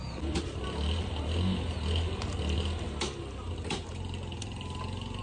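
Meat being chopped on a wooden chopping block: three sharp knocks, about half a second in and then twice close together a little past the middle, over a low steady rumble.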